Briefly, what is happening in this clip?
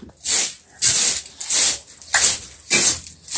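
Short straw hand broom sweeping a tiled floor.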